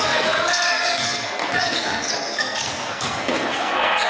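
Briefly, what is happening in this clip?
Basketball game in a gym: shouting voices of players and spectators carry on throughout, with the ball bouncing on the wooden court among them.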